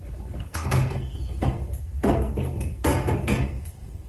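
A cat scratching at a round cardboard scratcher, several short scratching strokes over a faint steady hum.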